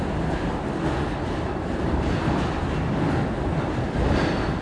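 Sakamoto Cable funicular car running on its rails: a steady rolling noise heard from inside the car as it climbs through a tunnel.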